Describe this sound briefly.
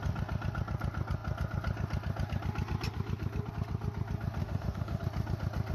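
Kubota single-cylinder diesel engine of a two-wheel walking tractor running steadily under load with an even, rapid beat, pulling a plough through wet paddy mud.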